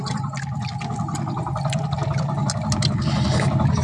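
Steady low hum of an engine running, with a faint steady tone above it and a few light clicks.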